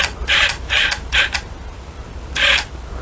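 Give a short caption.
Small 12V linear actuator run on a 9V battery, pushing the plunger of an electric caulking gun in short whirring bursts as its switch is rocked on and off to meter the caulk.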